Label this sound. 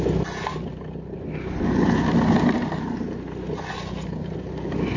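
shovel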